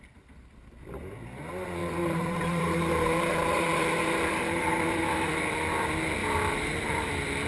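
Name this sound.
jet ski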